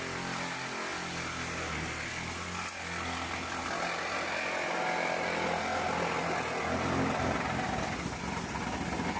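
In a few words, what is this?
reciprocating saw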